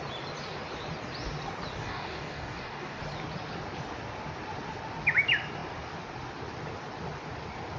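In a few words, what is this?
bird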